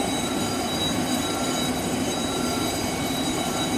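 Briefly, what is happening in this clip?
Steady turbine whine and hum from a parked McDonnell Douglas MD-80 airliner at the gate.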